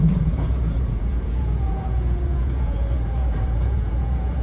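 Hankyu Kobe Line electric train running, heard from the front car: a steady low rumble of the wheels on the track, with faint whining tones that waver in pitch.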